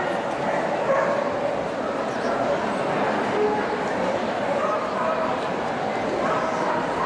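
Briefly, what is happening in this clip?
Small dogs barking now and then over steady crowd chatter in a large, busy hall.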